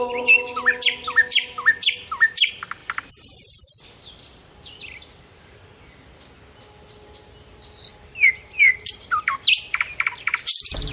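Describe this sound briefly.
Small birds chirping in quick runs of short notes that slide down in pitch.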